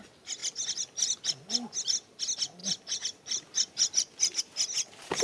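Parrot chicks in a tree-hole nest begging for food with rapid, high-pitched chirps, about three to four a second, with a louder burst near the end.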